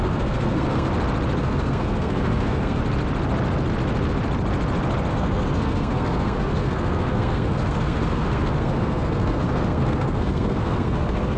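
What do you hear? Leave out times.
Small helicopter in steady flight, heard from a camera mounted outside the cabin: a constant low rotor and engine drone mixed with a dense rush of wind noise.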